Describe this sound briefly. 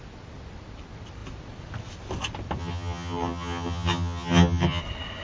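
Scattered clicks, knocks and rustling as someone reaches into the cockpit of a parked Piper J3 Cub with its engine off.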